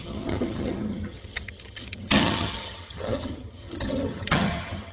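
Kitchen drawers being pulled open and pushed shut on their slides. There are a few light knocks, then a longer sliding rush about two seconds in and another near the end. The drawer is a deep pot-and-pan drawer, which looks to have had its top roller removed.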